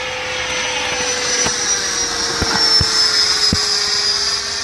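Electric ducted-fan whine of a radio-controlled F-16 model jet in flight: a steady high whine with a lower hum, both sliding slowly lower in pitch. A few sharp clicks come about halfway through.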